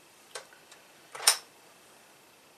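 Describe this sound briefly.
A household steam iron pressed down to fuse small fabric motifs: two light clicks.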